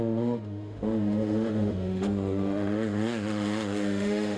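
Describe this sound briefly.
Off-road race buggies and trucks speeding past one after another on a dirt course. Their loud engines rev up and drop away repeatedly as each vehicle passes.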